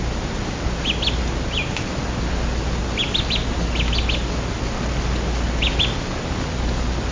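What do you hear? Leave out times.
A duckling peeping.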